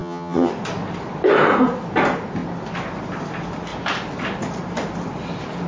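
A few short sounds from people sitting in a quiet room. The loudest, about one and a half seconds in, is a cough, with smaller knocks and stirs before and after it.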